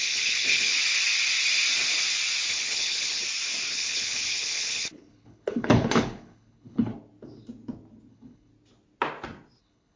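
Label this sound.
pressure cooker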